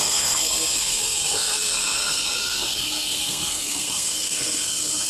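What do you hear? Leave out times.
Z-scale model train running along the track.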